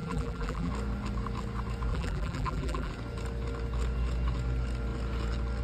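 Resin being stirred in a mixing cup to bring sunken glitter back up: faint, irregular clicks and scrapes of the stir stick against the cup, over a low steady hum.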